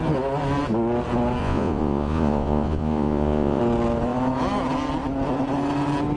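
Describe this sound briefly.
KTM 125 two-stroke motard engine ridden hard through the gears.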